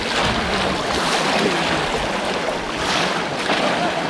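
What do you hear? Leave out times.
Muddy pond water splashing and sloshing around legs as people wade through it, in repeated soft surges.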